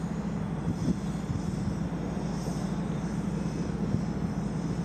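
Diesel locomotive engines running under power, out of sight, as a steady low drone with noise over it.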